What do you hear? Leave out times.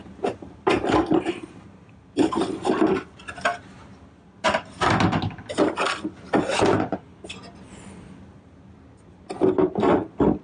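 Hard plastic housing parts of a Toro electric power shovel being handled and pulled apart by hand: irregular clacks, knocks and scraping of plastic on plastic.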